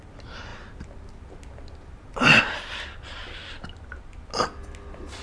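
A man breathing hard through a set of push-ups, a forceful breath out on each rep about every second or two, the strongest a little under two and a half seconds in. It is the strain of the last reps of 100 push-ups.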